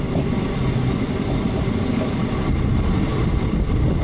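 Passenger train running along the track: a steady rumble of the coach's wheels on the rails, with two short knocks near the start.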